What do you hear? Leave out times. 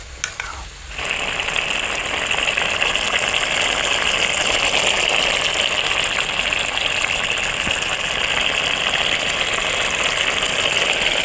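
Cauliflower florets and tomato sizzling as they fry in oil in a pan, with a metal spatula clicking and scraping against the pan a dozen or so times.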